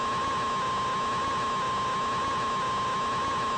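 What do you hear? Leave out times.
A man's open-mouthed scream, a loud 'aaaa' stretched into one unbroken, unchanging tone at a fixed high pitch, with no pause for breath.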